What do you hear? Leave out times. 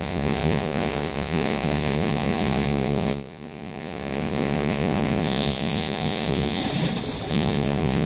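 Wind rush and road noise on a bicycle-mounted camera riding fast on a road bike: a steady rough rumble with a few brief dips.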